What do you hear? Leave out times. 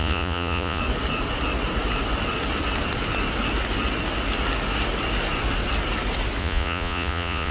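Heavy rain falling steadily on a roof in a dense, even patter.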